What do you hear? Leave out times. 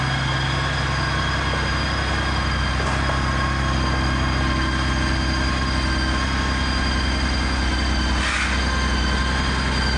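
Honda Goldwing GL1800's flat-six engine idling steadily: an even low hum with a thin whine above it that drifts slowly lower in pitch.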